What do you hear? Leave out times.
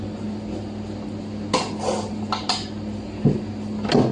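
A knife and cut pieces of cheese being handled on a counter: a few light knocks and clicks.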